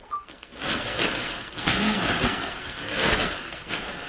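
A plastic parcel mailer rustling and crinkling as it is handled and opened. The rustling starts about half a second in and stops near the end.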